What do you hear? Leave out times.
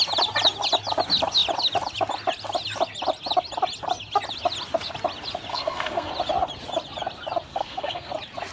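Broody hen clucking in a rapid, steady run of low clucks while sitting on her nest.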